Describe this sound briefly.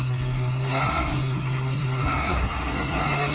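Spec Racer Ford GEN3's four-cylinder engine running hard on track, heard from the open cockpit with wind and road noise.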